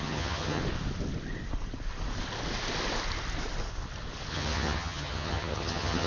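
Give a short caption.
Wind buffeting the microphone in gusts, with a heavy low rumble, over small waves lapping on a pebble beach.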